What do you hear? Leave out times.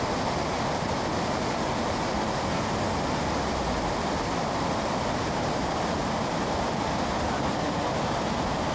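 Wide curtain waterfall rushing over rock ledges: a loud, steady, even noise of falling water.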